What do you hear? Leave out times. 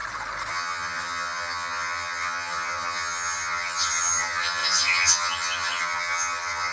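Birds chirping and trilling in short, scattered calls over a steady soft rush of running water.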